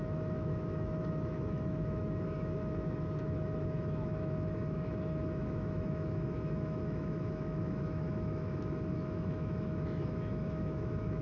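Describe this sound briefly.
Airbus A220-300's Pratt & Whitney PW1500G geared turbofans at climb power, heard inside the cabin as a steady loud drone with steady tones over the rushing noise.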